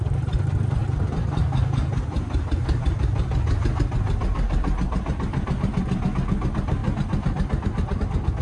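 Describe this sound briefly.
Single-cylinder diesel engine of a công nông three-wheeled farm truck, rated at 24 horsepower, running steadily under load with a fast, even beat as the truck hauls a full bed of sand.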